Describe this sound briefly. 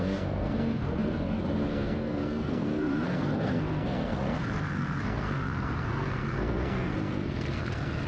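TM Racing 250 motocross bike's engine heard close up from on board, revving hard and dropping back again and again as the rider accelerates, shifts and rolls off the throttle over the dirt track.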